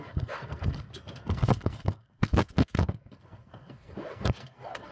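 Irregular thumps and rustling scrapes from a phone jostled about while its holder bounces on a trampoline, with the loudest knocks about two and a half to three seconds in.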